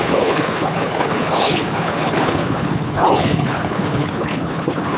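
Lake water lapping and washing in a steady rush, over a faint low hum.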